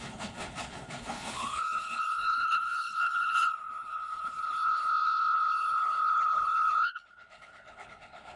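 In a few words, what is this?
steam locomotive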